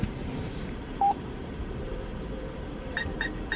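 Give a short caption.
Drive-up bank ATM beeping.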